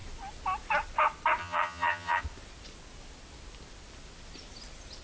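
Wild turkey calling: a series of about eight quick notes, roughly four a second, that build in loudness over about two seconds.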